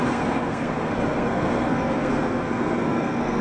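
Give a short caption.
Mitsubishi Fuso PDG-AA273KAN diesel city bus heard from inside the cabin while under way.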